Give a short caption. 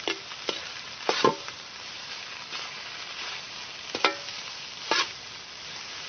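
Goat blood and herbs frying in a large metal pan: a steady sizzle.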